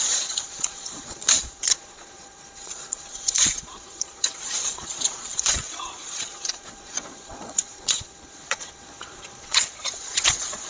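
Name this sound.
breaking sticks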